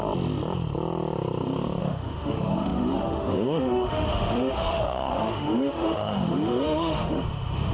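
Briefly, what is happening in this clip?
Enduro dirt bike engine running loud under hard riding, its pitch rising and falling again and again as the throttle is opened and closed over rough trail.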